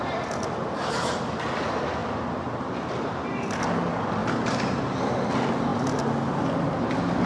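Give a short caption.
Steady background traffic noise.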